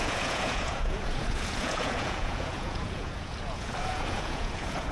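Wind rushing and buffeting the microphone: a steady hiss over an uneven low rumble.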